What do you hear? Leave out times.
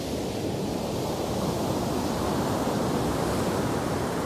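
Ocean surf crashing on a beach.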